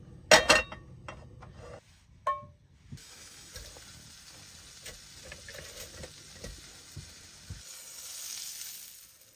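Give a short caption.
Cooking sounds in short edited clips: dishes and utensils clinking and tapping, and stretches of steady hiss.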